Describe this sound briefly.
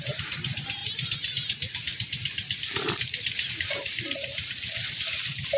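Cattle grazing in dry grass: an uneven crackling, rustling hiss of grass being torn and cropped.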